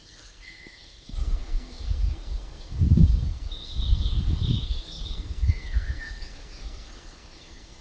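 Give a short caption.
Small songbirds chirping faintly.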